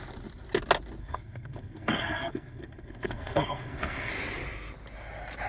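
Handling noises in a van's cabin: a few sharp clicks and two short bursts of rustling as a small object is fumbled for and picked up, over a steady low hum from the vehicle.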